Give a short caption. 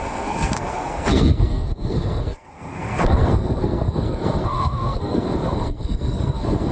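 Wind buffeting an action camera's microphone in uneven gusts, mixed with water rushing and splashing as a kiteboard cuts through choppy sea.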